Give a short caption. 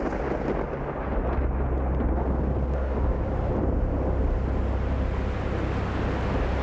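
Muddy flash flood rushing down a desert wadi: a loud, steady rush of water with a deep rumble underneath.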